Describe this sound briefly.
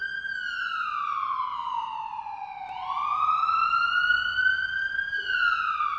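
Emergency-vehicle siren in a slow wail: two long rise-and-fall sweeps in pitch.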